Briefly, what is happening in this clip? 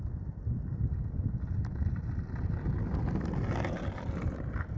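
Skateboard wheels rolling over rough asphalt: a steady rumble with scattered clacks and knocks of the board.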